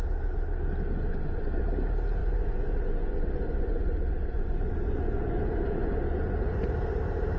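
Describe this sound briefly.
Steady low rumble heard underwater.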